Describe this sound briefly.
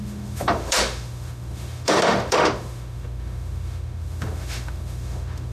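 Separate metallic clanks and knocks of steel tools and transmission parts being handled on a workbench, over a steady low hum.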